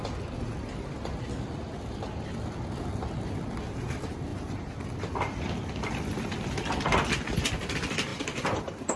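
Wheeled suitcases rolling along, a steady rumble, with a run of sharp clacks and knocks through the second half as the wheels and footsteps cross the ridged entrance mat and hard floor.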